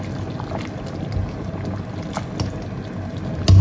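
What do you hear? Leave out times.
Metal ladle stirring a pot of simmering vegetable soup, lifting broth and pouring it back with a soft liquid splashing.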